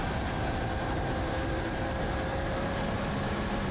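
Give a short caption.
Small-displacement motorcycle engine heard from on board at track speed, its note climbing in pitch under acceleration and breaking off at gear changes, several times over, under a heavy rush of wind and road noise.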